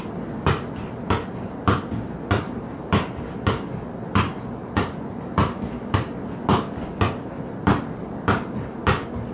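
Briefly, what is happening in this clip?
An inflated ball being juggled on bare feet and legs.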